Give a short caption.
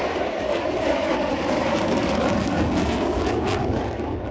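F-35 Lightning II fighter jet's engine roaring as it makes a low pass.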